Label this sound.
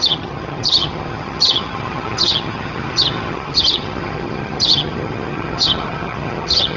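sparrow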